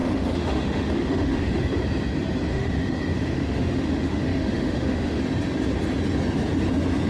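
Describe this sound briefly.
Freight train cars rolling steadily past on the rails: a continuous rumble of wheels on track, with faint steady high tones from the wheels.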